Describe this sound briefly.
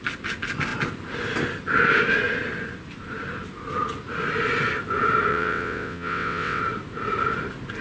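A bristle brush dabbing and scrubbing acrylic paint onto gesso-primed paper. It opens with a quick run of light taps.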